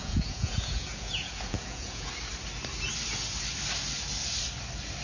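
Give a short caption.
Outdoor ambience with faint bird calls.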